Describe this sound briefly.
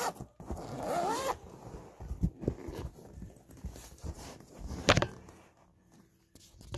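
The zipper of a Prat Europa leather portfolio case being pulled along the case's edge in several short runs with pauses between.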